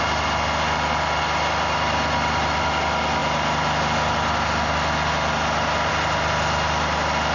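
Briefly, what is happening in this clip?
Wood-Mizer LT40 Wide sawmill running, its Yanmar diesel engine droning steadily while the band blade makes a slow cut through a poplar log. The blade is dull.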